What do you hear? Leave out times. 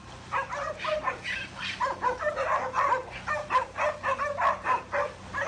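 A pack of dogs barking and yelping fast and overlapping, many voices at once, as they fight otters in shallow water.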